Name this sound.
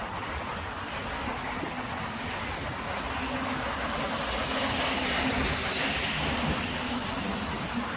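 road traffic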